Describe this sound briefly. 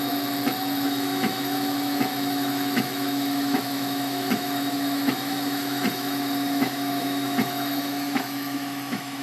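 MakerBot Replicator 3D printer running a print: a steady hum from its motors and extruder cooling fan.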